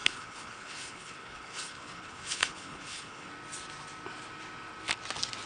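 Yu-Gi-Oh trading cards being handled: cards slid through the hand and laid down, with a few sharp card snaps spaced out over a quiet background and a faint steady high whine.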